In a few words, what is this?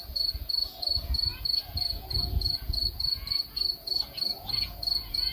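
cricket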